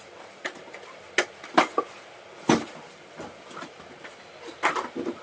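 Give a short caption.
A cardboard gift box being handled and opened. Irregular rustles, scrapes and light knocks of the box and its packaging come in short separate bursts.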